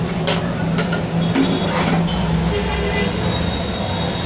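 A steady low mechanical hum, with a few sharp clicks in the first two seconds.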